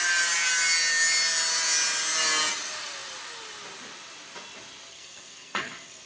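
Angle grinder grinding stainless steel tubing, a loud harsh grind that stops about two and a half seconds in, its whine falling as the disc spins down. A single sharp knock of metal near the end.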